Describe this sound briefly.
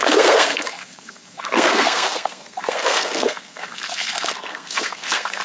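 Swamp water sloshing and swishing in irregular strokes as a person wades through it.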